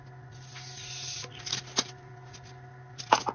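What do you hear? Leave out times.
Expanded polystyrene foam blocks being handled and cut with a hot-knife foam cutter: faint rubbing and crackling of foam, with a few sharper clicks.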